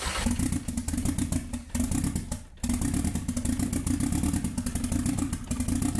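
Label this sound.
car engine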